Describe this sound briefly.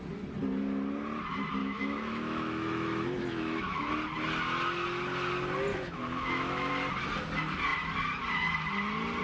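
Drift car heard from inside its cabin on a drift run.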